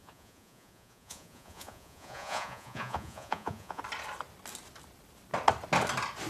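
Clicks, rattles and knocks of a Shindaiwa 490 chainsaw being reassembled by hand, as the bar, chain and side cover are fitted on. The sharpest knocks come about five and a half seconds in.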